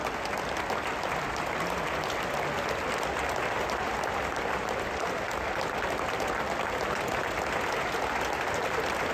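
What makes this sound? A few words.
crowd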